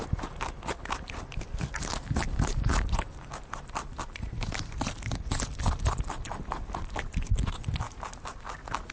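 Irregular crunching and clicking of an animal feeding, with one sharp knock about seven seconds in.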